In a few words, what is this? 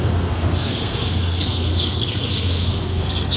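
birds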